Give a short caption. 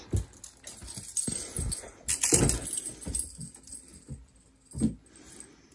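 A cat scrambling and pouncing on a wooden floor while chasing a string toy.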